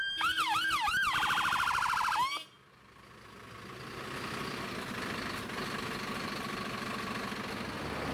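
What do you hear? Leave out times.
Fire appliance siren on a Mercedes Unimog.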